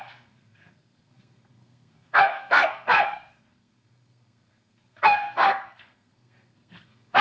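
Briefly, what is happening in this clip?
Medium-sized dog barking in short volleys of one to four sharp barks.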